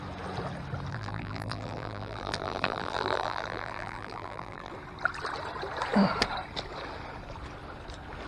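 Water splashing in rocky shallows as a freshly landed striped bass flops at the edge of the lake, with two louder splashes, the louder one about six seconds in as the fish is gripped and lifted out.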